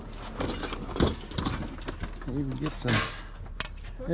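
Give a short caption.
A refrigerator being wheeled on a hand truck across concrete and pavement.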